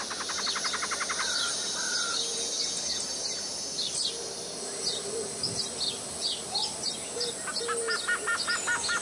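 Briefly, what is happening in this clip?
Birds chirping and calling, many short high chirps throughout.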